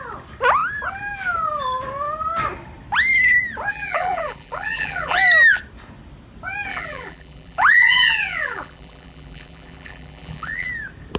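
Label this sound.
kitten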